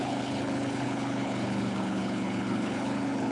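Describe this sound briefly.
Lifted Jeep Wrangler mud truck's engine revving hard as it churns through a mud bog pit, its note rising and falling with the throttle.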